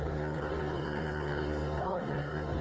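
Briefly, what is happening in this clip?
2001 Yamaha Vino scooter engine running at a steady pitch while being ridden uphill.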